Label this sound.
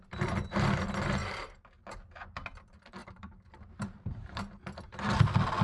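power tool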